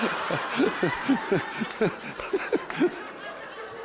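Congregation laughing at a joke in the sermon, several voices chuckling together and dying away over the last second or so.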